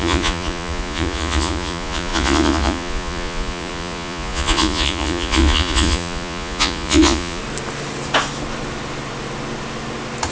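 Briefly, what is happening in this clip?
Typing on a computer keyboard.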